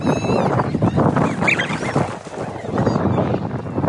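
Short, high-pitched shouts and squeals from people sledding, over a continuous rough rushing noise.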